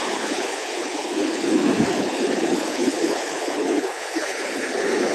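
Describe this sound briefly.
Ocean surf breaking and washing up a beach in slow swells, with wind rumbling on the microphone.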